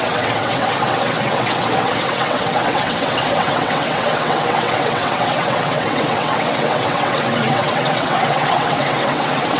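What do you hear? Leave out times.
Water from a DIY pond biofilter's outlet tray trickling and splashing steadily back into a goldfish pond.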